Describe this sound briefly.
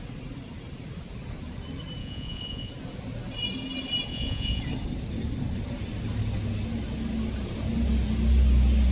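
Night street traffic, with vehicle horns giving several short, high beeps now and then.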